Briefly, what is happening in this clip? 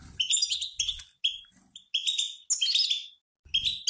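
European goldfinches twittering together: the fast, overlapping chatter of a mixed flock of males and females, like a flock on the wing.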